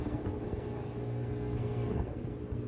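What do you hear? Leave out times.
Engine of a small open motor launch running steadily under way, with a hiss of water and wind over the hull.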